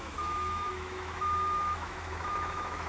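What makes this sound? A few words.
reversing alarm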